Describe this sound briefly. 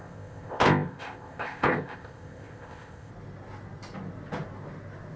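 Sharp knocks and thumps of hands striking a desk and a laptop, about five in all.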